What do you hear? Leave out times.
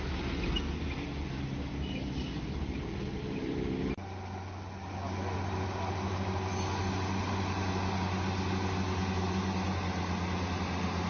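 Heavy truck diesel engines on a steep hairpin bend.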